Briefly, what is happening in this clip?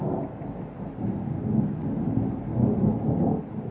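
Thunder rumbling.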